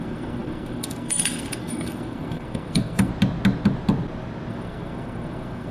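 Steel sockets and hand tools clinking. One ringing metallic clatter comes about a second in, then a quick run of about six sharp clicks around two and a half to three and a half seconds in.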